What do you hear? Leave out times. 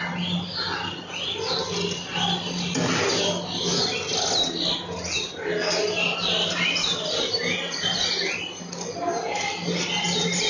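Small birds chirping continuously in the background, over a low steady hum.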